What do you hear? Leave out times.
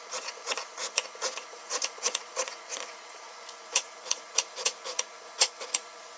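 A kitchen knife chopping an onion on a wooden cutting board.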